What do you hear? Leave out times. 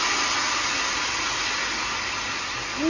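Mutton frying in a hot karahi hisses and sizzles as the cup of water just poured in boils off in steam, the hiss slowly dying down.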